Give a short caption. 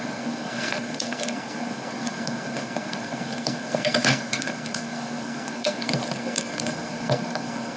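Plastic LEGO pieces being handled and moved on a wooden tabletop: faint, irregular light clicks and scrapes.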